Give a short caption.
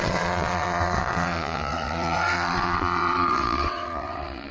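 Hangar 9 Carbon Cub FX-3 radio-controlled model plane flying past, its motor and propeller droning steadily.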